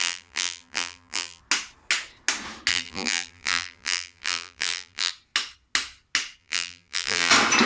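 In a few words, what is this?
hammer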